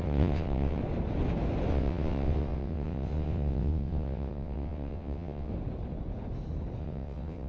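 Wind buffeting a helmet-mounted camera's microphone while riding: a steady low rush of noise, with a brief click about half a second in.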